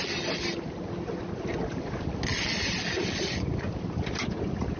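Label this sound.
fishing reel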